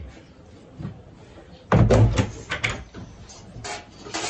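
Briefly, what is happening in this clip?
Forks and spoons clinking and scraping on steel plates during a meal.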